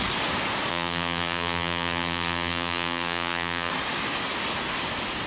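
Rough sea: heavy surf breaking and washing up a rocky beach, a steady rush of wave noise, with wind buffeting the microphone.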